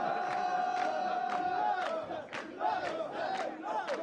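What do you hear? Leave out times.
A large crowd of mikoshi bearers shouting a rhythmic carrying chant in unison as they bear the portable shrine, many voices overlapping.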